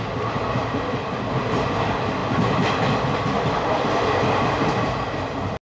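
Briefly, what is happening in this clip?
Passenger train running at speed, heard from an open coach doorway.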